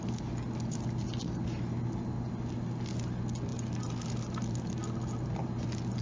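Light clicking and clinking of a beaded necklace's metal chain links and beads as it is lifted and handled, scattered small ticks over a steady low hum.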